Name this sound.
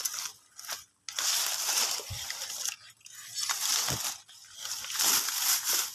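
rustling leaves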